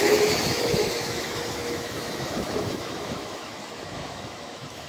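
A train running past and fading away, its rumble dying down, with a steady whine over it for the first two seconds.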